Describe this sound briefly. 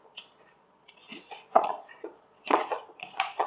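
A bare hand squeezing and kneading boiled grated potato with breadcrumbs in a plastic bowl.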